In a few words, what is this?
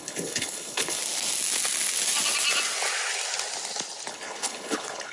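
grilling food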